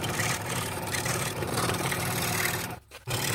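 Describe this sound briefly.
Scroll saw running steadily, its fine blade reciprocating as it cuts through a wooden board. The sound cuts out abruptly a few times for a moment.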